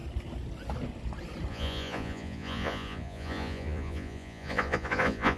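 Wind buffeting the microphone in a steady low rumble, with a quick run of sharp clicks and knocks near the end.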